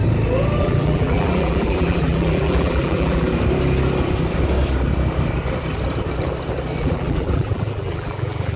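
Motorcycle engine running steadily while riding along at low speed, easing off a little near the end.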